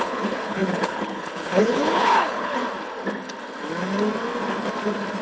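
Car engine and road noise while driving, the engine note rising and falling in pitch a few times as the car speeds up and eases off.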